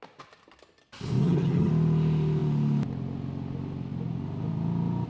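BMW M3 G80 Competition's twin-turbo straight-six engine running at a steady idle, coming in loud about a second in after a few faint clicks.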